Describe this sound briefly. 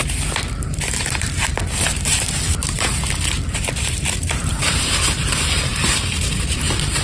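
Plastic bubble wrap crinkling and crackling as crystals are wrapped by hand, in many small, uneven crackles.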